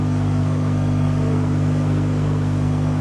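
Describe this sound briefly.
Steady low electrical hum under a constant hiss.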